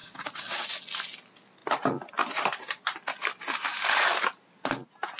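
Cardboard trading-card hobby box (Upper Deck Artifacts) being handled and torn open: a quick run of scrapes, clicks and crackles of card stock, with a longer tearing sound about three and a half seconds in as the top flap is ripped open.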